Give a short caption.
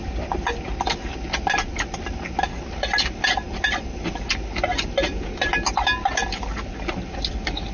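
Wooden chopsticks and spoon clicking and scraping against a stainless steel bowl during eating, many small irregular clinks, over a low steady rumble.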